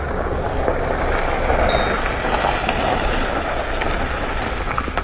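Wind buffeting the microphone with a steady low rumble and gusty swells, growing louder near the end.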